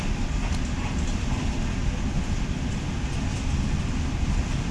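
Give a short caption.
Renfe series 470 electric multiple unit running, heard from on board: a steady low rumble of wheels on track.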